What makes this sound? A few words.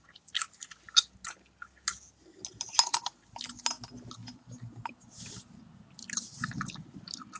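gum chewing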